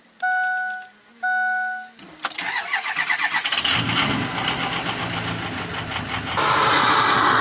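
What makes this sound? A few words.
diesel engine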